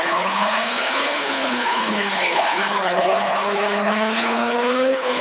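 Rally car engine revving hard through a tight bend, its pitch falling and rising with braking and gear changes and dropping again near the end.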